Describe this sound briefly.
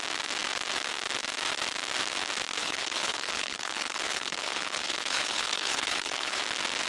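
200-gram consumer firework fountain burning, a dense continuous crackle of many small pops.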